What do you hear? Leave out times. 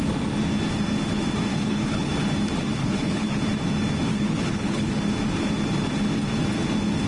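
Cabin noise of a Boeing 777-200 taxiing on the ground with its jet engines at idle: a steady low hum and rumble with a faint, thin high whine over it.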